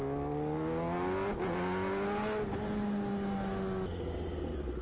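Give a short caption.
Kawasaki Ninja ZX-10R inline-four motorcycle engine accelerating hard.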